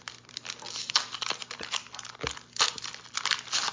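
Foil wrapper of a Pokémon trading card booster pack crinkling and tearing as it is ripped open by hand, a rapid run of sharp crackles.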